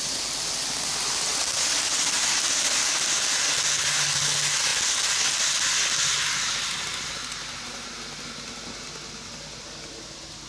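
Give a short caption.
N-gauge model train (Greenmax Keikyu New 1000 set) running on its track: a high, hissing whir of motor and wheels.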